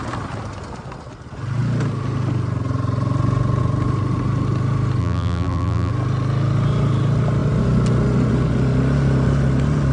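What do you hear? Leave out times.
Bajaj Pulsar NS200 motorcycle engine running under load on a very rough, broken road.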